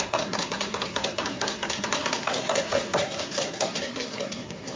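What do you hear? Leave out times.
Wire whisk scraping and clinking rapidly against a stainless steel mixing bowl as egg mixture is scraped out.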